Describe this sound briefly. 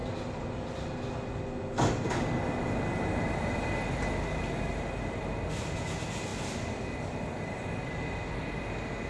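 Kawasaki-CRRC Qingdao Sifang CT251 metro train standing at the platform with its doors open, its equipment giving a steady hum.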